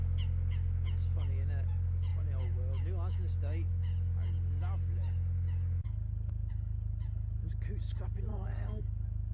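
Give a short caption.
Coots squabbling on the water, giving three short bursts of honking calls spread through, over a steady low rumble.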